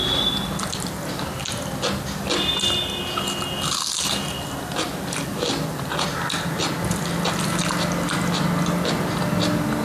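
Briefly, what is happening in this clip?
Close-miked mouth sounds of a person eating rice and curry by hand.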